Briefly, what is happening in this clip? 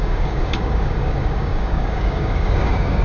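Semi truck heard from inside the cab while cruising on a highway: a steady low drone of engine and road noise.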